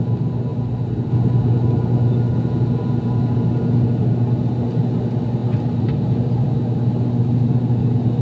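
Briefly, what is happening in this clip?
Turboprop airliner's engine and propeller droning steadily, heard inside the cabin beside the wing.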